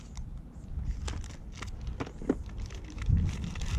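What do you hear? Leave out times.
Plastic rig packets crinkling and rustling in the hands, with small clicks and taps from a plastic tackle box.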